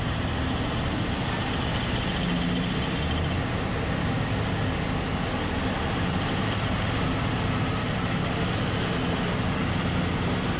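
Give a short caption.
Large diesel mining machines run steadily: an excavator working alongside idling haul trucks.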